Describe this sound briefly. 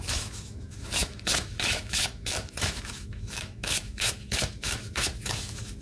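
A deck of cards being shuffled by hand.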